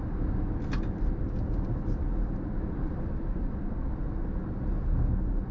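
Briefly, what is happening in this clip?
Steady road noise heard from inside a car cruising on a freeway: engine and tyres on wet pavement.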